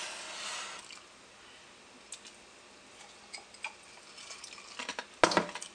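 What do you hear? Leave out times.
A glass of iced tea over ice being handled: a rustling scrape as it is lifted off the counter.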